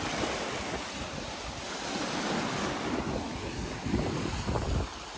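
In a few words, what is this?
ocean waves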